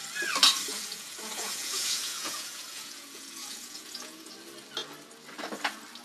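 Hot oil sizzling and crackling from freshly fried chicken drumsticks, with a few sharp taps as the drumsticks are set down on a paper-towel-lined plate, the loudest about half a second in.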